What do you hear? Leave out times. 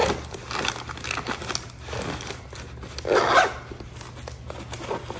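Zipper on a stroller wagon's insulated cooler bag drawn along in several short rasping strokes, with the fabric and foil-lined lid crinkling as it is handled.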